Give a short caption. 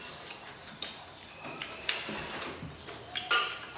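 Close-up eating sounds: fingers scooping rice and food off metal plates, with small scattered clinks and taps, chewing and lip sounds.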